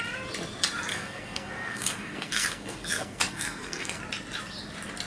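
Close-miked crunching and chewing of raw green hog plums (amra): many sharp, crisp bite clicks.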